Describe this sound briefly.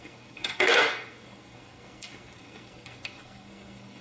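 Knife and firm Saturn peach being handled on a kitchen counter.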